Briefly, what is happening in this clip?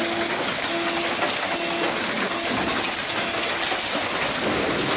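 Hail and rain pelting a street and parked cars: a dense hiss with many small sharp ticks of hailstones striking.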